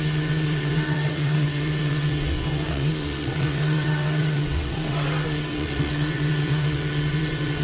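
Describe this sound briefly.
CNC milling machine's spindle running at constant speed while its diamond cutter machines G10 fiberglass composite under flood coolant: a steady hum of unchanging pitch over a hiss of cutting and coolant spray.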